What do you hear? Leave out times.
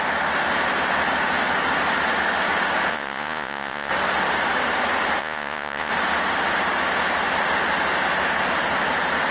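Fire department tower ladder truck's engine running steadily while parked, a constant hiss-like hum with no changes.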